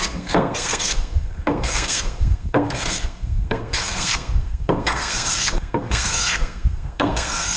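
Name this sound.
hand plane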